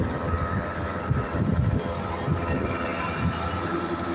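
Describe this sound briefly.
Construction machinery running with a steady engine drone.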